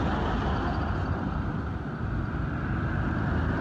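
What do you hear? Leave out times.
Road traffic.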